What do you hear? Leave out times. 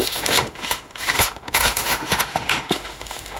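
Packaging of a Micro Machines pack being handled to get the toy vehicles out: irregular clicks, snaps and crinkling of plastic and card.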